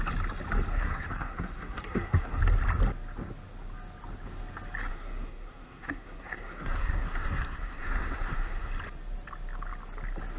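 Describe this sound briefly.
Water splashing and lapping around a stand-up paddleboard as it is paddled, heard through an action camera mounted on the board, with wind rumbling on the microphone. The sound rises and falls irregularly.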